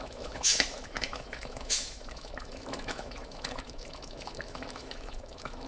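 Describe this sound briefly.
Wooden spoon stirring a simmering split red lentil stew in a pot: wet sloshing and bubbling.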